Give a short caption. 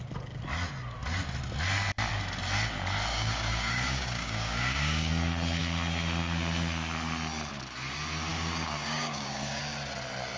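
Miniplane paramotor's Top 80 single-cylinder two-stroke engine and propeller running up for a foot-launched takeoff.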